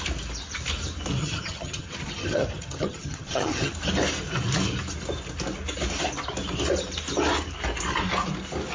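Pit bull-type dogs making short vocal sounds and sniffing close up as they nose and lick a cat; the short sounds come about once a second.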